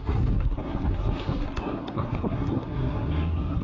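Footsteps crunching over gravel and dirt, with irregular light knocks of gear as a player moves, and wind buffeting a GoPro's microphone.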